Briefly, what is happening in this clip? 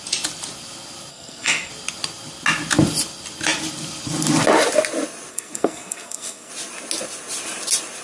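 Small screwdriver prying the glued plastic top cover off a 12 V sealed lead-acid battery: many irregular sharp clicks and snaps of plastic, with short scrapes in between.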